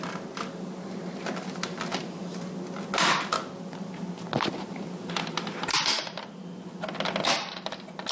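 Hard plastic clicks and snaps as the two halves of a GM instrument cluster case are pressed together and its clips latch: about six or seven sharp clicks, spread out, the loudest a little over two and a half seconds in and near the end.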